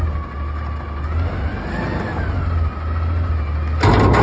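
Autocar Xpeditor garbage truck's engine revving under load with a wavering hydraulic whine as the Heil Odyssey front-loader arms lift the container over the cab. About four seconds in comes a sudden loud clatter as the container reaches the top.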